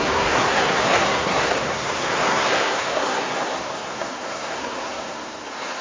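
Sea waves washing, a steady rushing noise that slowly fades out.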